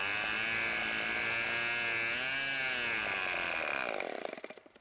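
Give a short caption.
Enya SS40BB model glow engine, a two-stroke .40 with an APC 11x6 propeller, running with an uneven pulsing note.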